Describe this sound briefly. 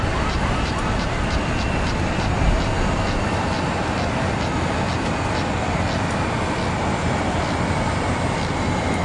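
Jet apron noise beside a parked airliner: a steady din with a high whine that sinks slowly in pitch.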